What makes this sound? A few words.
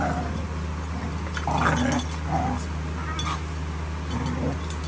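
dog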